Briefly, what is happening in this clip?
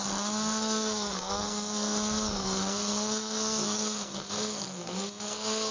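Patriot ELT 1000 Garden electric string trimmer. Its motor is switched on in two short runs that wind down.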